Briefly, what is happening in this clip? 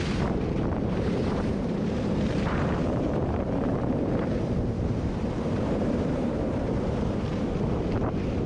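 Wind buffeting the microphone during a fast downhill run on groomed snow, a steady low rumble.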